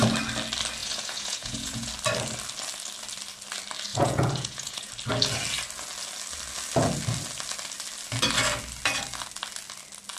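Chicken sizzling lightly in a stainless steel Saladmaster electric skillet, cooked without oil. A metal spatula scrapes and knocks against the pan about seven times as the pieces are lifted out.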